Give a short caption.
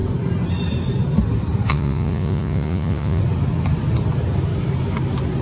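Steady high-pitched insect buzz over a low rumble.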